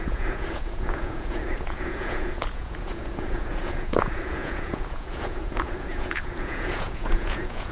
“Sunsetsound 2020, Levice” a soundwalk in four movements: September 5th & December 21st 2020. SCROLL DOWN FOR MORE INFOS - “Sunsetsound 2020, Levice” a soundwalk in four movements: third Movement
Cuneo, Piemonte, Italia, December 2020